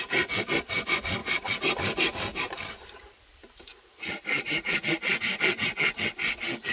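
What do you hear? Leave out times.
A hand saw cutting through a green bamboo pole in rapid back-and-forth strokes, in two long bouts with a short pause between. Earlier, a scattered series of sharp knocks from chopping bamboo.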